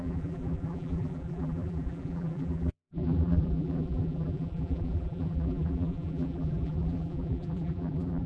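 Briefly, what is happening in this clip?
Steady low roar of engine and airflow noise inside the economy cabin of an Airbus A380 in flight.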